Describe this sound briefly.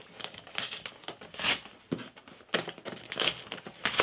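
Cardboard mailer box being torn open by hand: irregular ripping and crinkling of cardboard and paper, in quick uneven strokes.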